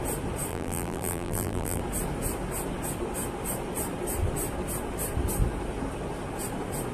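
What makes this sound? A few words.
pencil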